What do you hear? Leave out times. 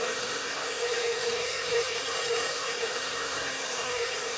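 Electric drill running steadily at high speed with an even whine, spinning an engine valve while its head is pinched in Scotch-Brite, which adds a rubbing hiss as the valve is polished.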